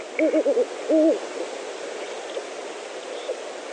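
Great horned owl hooting: four quick, stuttered hoots and then one longer hoot.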